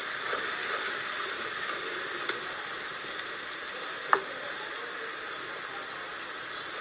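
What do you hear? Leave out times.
Hot oil sizzling in a pot over a wood fire.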